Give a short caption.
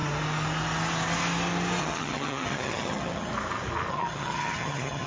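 Nissan March K11 hatchback racing through a gymkhana course: its engine runs hard.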